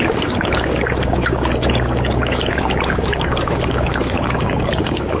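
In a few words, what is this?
bubbling liquid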